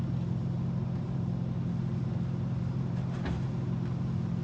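Mack LE garbage truck's diesel engine running steadily at idle, a constant low hum, with one short sharp knock about three and a half seconds in.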